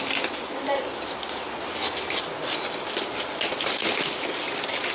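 Knife cutting hands of raw plantains off the bunch stalks: scattered short chops and knocks, with one sharper knock about four seconds in.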